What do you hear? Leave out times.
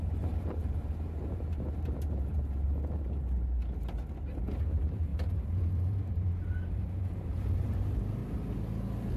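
Car engine running at a steady cruise with road and wind noise, heard from inside the cabin while driving.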